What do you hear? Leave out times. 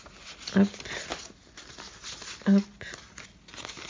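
Paper euro banknotes rustling and crinkling as they are handled and sorted out, in several short spells.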